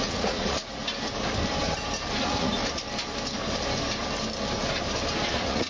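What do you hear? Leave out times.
Grimme SE 140 trailed potato harvester at work: its lifting webs and conveyors rattle with potatoes, stones and clods, over the steady running of the tractor that pulls it.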